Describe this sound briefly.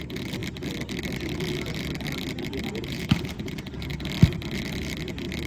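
A volleyball being struck in a rally.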